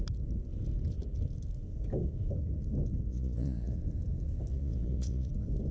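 Wind buffeting the camera microphone in a steady low rumble, with a few light clicks as a jerkbait's treble hooks are worked free from a bass's mouth.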